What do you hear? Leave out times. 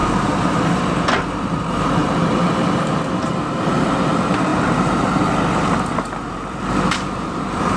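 JCB backhoe loader's diesel engine running steadily as the machine works.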